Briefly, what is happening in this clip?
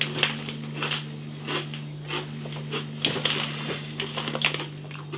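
A person crunching and chewing oven-baked cheddar snack sticks.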